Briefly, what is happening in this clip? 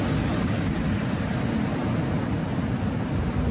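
Sea waves breaking and washing up a shingle beach.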